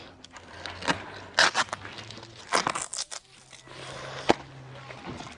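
Irregular clicks, knocks and scraping of parts and tools being handled, with a faint low hum for about two seconds in the second half.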